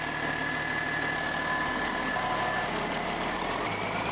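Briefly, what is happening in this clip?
Caterpillar 3406B inline-six turbo diesel engine running.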